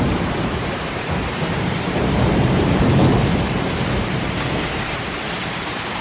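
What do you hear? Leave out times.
Steady heavy rain with rolling thunder.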